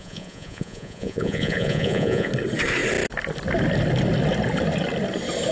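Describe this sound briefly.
Scuba diver breathing through a regulator underwater: a hiss on each inhale.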